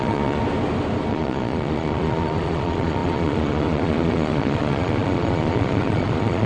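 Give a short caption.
Container ship's engine room machinery running at sea: a loud, steady din of diesel engines and auxiliary plant, with a fast even beat and a steady high whine. This is the normal sound of the plant in operation.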